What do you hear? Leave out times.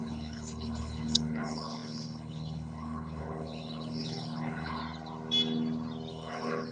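Airplane passing high overhead.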